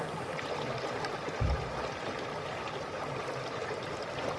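Shallow mountain stream rushing over rocks, a steady faint water noise. A brief low thump about one and a half seconds in.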